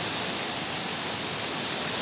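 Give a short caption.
Muddy floodwater in spate rushing down a concrete channel and over steps: a loud, steady hiss of turbulent water.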